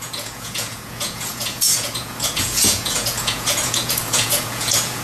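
Light, irregular metallic clicks and ticks of coiled steel clock mainsprings being handled, their coils shifting against each other, over a faint steady low hum.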